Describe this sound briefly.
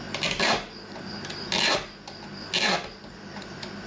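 Leatherman Super Tool 300 EOD saw blade cutting a thin metal tube held in a bench vise: fast, steady back-and-forth rasping strokes.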